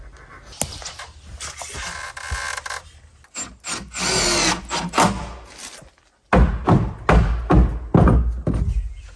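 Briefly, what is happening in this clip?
Work on a wooden shed kit.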